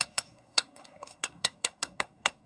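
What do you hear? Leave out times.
Hammer striking a steel chisel and the rusted metal fittings of a sword hilt, breaking away its rotted wooden grip.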